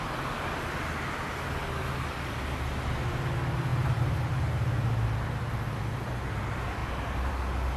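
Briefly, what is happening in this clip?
Diesel engine of a diesel-hauled push-pull commuter train approaching out of a tunnel.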